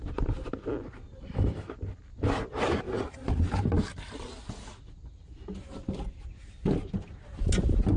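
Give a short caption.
Cardboard box and packaging rustling, knocking and scraping in irregular bursts as a new water pump is unpacked and handled.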